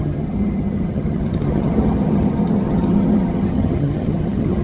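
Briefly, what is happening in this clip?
Porsche Boxster S flat-six with a modified exhaust driven hard on track.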